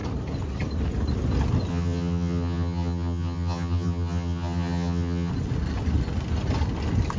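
Open-top safari jeep driving over a rough dirt track: a steady low rumble of engine, tyres and wind, with the open metal body and roll bars rattling and knocking irregularly over the bumps.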